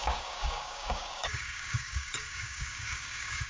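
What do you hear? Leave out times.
Sliced eggplant, onion, carrot and chili peppers sizzling in oil in a pan as they are stir-fried with a wooden spoon. Irregular knocks and scrapes of the spoon against the pan come through a steady frying hiss.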